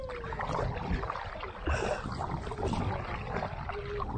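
Small splashes and knocks of a kayak moving on a river, with water lapping at the hull.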